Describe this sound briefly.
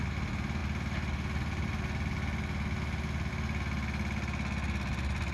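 Mitsubishi S-630D compact tractor's two-cylinder diesel engine running steadily while the tractor is driven.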